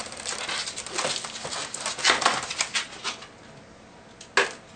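Inflated latex twisting balloons squeaking and rubbing as a twisted balloon sculpture is handled and moved, with a single sharp snap about four and a half seconds in.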